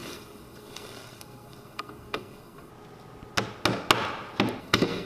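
Knocks on the oriented strand board (OSB) panels of a boat building form as its pieces are tapped and seated into place: one sharp knock at the start, two lighter ones around two seconds in, then a quick run of about seven knocks in the last two seconds.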